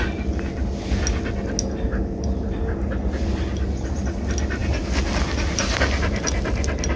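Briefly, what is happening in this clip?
Black-and-tan Jindo dog panting hard with its tongue out, close to the microphone, in a steady quick rhythm.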